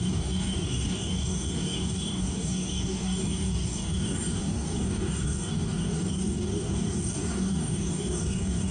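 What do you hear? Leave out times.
Steady jet turbine noise.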